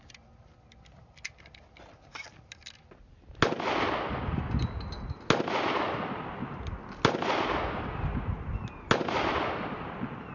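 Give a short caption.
Small metallic clicks of 5.7x28mm cartridges being pressed one by one into a pistol magazine.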